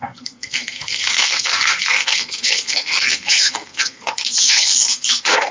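Foil wrapper of a trading card pack being torn open and crinkled by hand: a run of dense crackling that starts about half a second in and stops shortly before the end.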